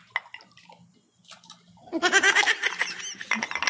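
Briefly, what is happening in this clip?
A quiet stretch of small clicks and crunches from eating at the table.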